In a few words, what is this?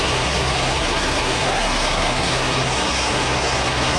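engine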